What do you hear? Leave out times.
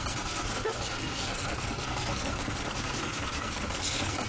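Sandpaper on a small hand block rubbing quickly back and forth over dried red body putty on a car's painted panel, a fast rhythmic rasping that sands the filled clear-coat runs level.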